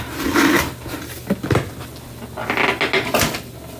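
A plastic squeegee multi-tool scraping excess chalk paste and being wiped clean: two short stretches of scraping and rubbing, with a few sharp clicks between them.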